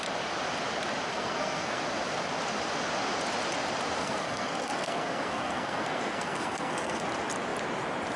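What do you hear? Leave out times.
Surf washing onto a sandy beach, steady throughout, with wind on the microphone. In the later part there are scattered faint clicks.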